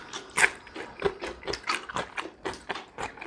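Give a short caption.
Close-up eating sounds: crisp biting and chewing of cucumber slices and wet mouth noises, with hands working rice on the plates.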